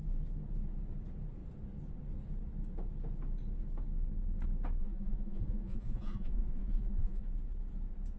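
Cabin noise of a KiHa 47 diesel railcar as it slows into a station: a steady low rumble from the diesel engine and running gear, with a few short light knocks and clicks midway.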